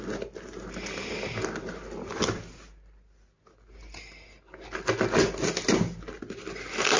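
Cardboard shipping box being opened by hand: brown paper wrapping and packing tape rustled and torn. There is a short quiet pause near the middle, then louder rips and crinkles.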